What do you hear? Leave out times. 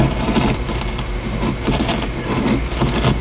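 Snap-off utility knife blade cutting through a vehicle's roof headliner.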